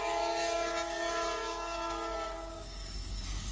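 Locomotive air horn sounding one long blast, a chord of several notes that cuts off about two and a half seconds in, over the low rumble of a passing freight train.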